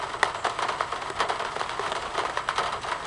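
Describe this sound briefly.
Light rain pattering on a car hood right by the microphone: a steady hiss with many small ticks of drops.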